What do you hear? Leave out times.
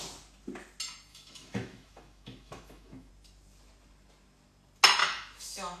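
Dishes and containers clattering and clinking as things are moved about on refrigerator shelves: a string of short knocks.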